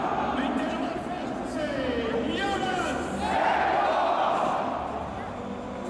Football match of FC Köln vs. FC Kaiserslautern in the Rhein-Energie-Stadium, shortly before the start. After the team line up by the stadium speaker the fans (ca. 45.000 people) sang out the hymn of the footballclub of Cologne